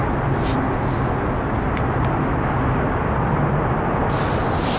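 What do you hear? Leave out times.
Steady low rumble of wind and distant city traffic, with a few short scuffs of sneakers on the paving at irregular moments.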